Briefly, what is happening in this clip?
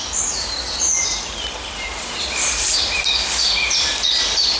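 Woodland birds singing, many short high notes and trills repeating throughout.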